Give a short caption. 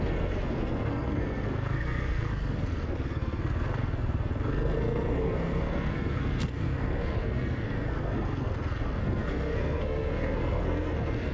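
Kawasaki KLX300 dirt bike's single-cylinder four-stroke engine running while being ridden.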